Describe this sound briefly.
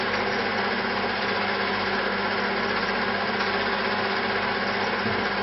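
Steady mechanical hum with a hiss over it, even in level with no separate events.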